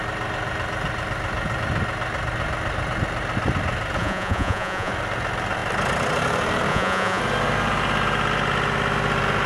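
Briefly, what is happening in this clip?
John Deere 5055D tractor's three-cylinder diesel engine running steadily at a low speed.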